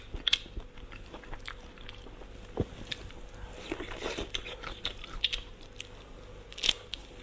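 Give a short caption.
Close-miked eating of shell-on crustaceans.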